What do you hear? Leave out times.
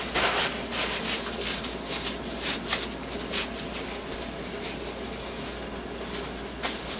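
Mirin and sake sizzling as they hit a hot frying pan of sliced lotus root and carrot.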